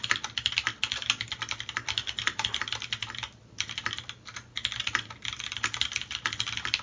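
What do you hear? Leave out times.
Continuous typing on a Mech27 mechanical keyboard fitted with Zandas tactile switches (Zealio stems in Panda housings) and GMK Blue Alert keycaps: a dense stream of keystroke clacks.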